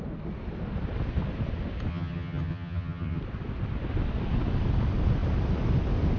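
Airflow rushing over a GoPro microphone in paraglider flight: steady wind noise, strongest in the low range, getting louder about halfway through.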